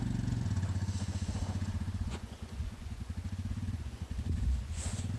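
Royal Enfield Himalayan's single-cylinder engine idling with a steady, even beat, run as a test after its punctured rear tyre was repaired. It dips in level briefly about halfway through.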